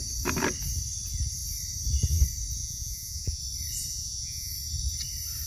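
Steady high-pitched chorus of night insects, with irregular low bumps and rustles close to the microphone, the loudest about two seconds in.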